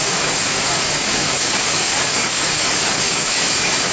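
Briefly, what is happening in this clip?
Automatic square-tube bending machine, driven by servos, hydraulics and pneumatics, running with a loud, steady mechanical noise and a strong high hiss, with a faint steady whine underneath.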